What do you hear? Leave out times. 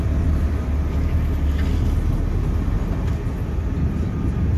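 Volvo lorry's diesel engine running as the truck drives slowly over site ground, heard from inside the cab as a steady low rumble.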